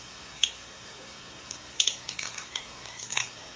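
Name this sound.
clicks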